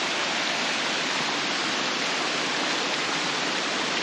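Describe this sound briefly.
A waterfall rushing steadily, a full flow after heavy rain the day before.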